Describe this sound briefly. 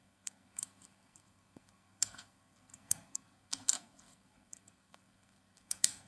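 Small plastic construction bricks being handled and snapped together: scattered sharp clicks.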